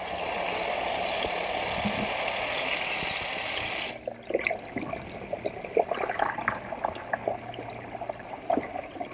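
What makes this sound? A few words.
water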